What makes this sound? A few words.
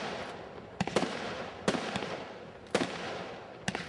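fireworks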